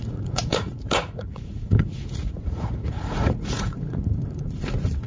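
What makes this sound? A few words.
ammunition container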